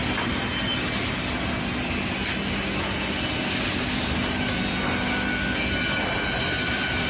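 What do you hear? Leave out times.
SK3200 NC panel sizing saw (CNC beam saw) running.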